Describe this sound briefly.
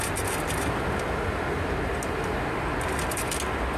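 A cat licking and chewing a puree treat off a metal feeding tray close by.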